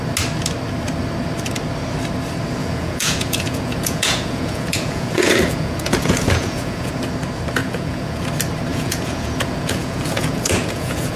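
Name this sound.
laptop casing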